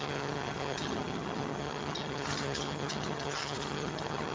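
A heavy engine running steadily and loudly, with scattered sharp knocks over it.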